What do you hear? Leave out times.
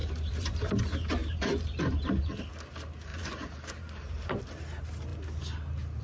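Hinged plywood platform panels being lifted, folded and set down in an SUV's cargo area.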